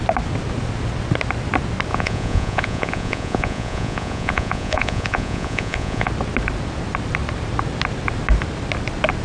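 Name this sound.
raindrops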